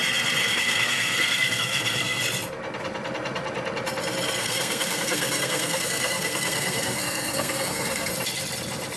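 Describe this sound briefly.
Turning gouge cutting a spinning river birch bowl on a wood lathe: a steady scraping, hissing cut over the lathe's running sound.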